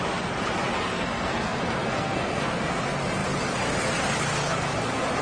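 UD Trucks Quester fuel tanker truck driving on a road: a steady low engine hum mixed with tyre and road noise.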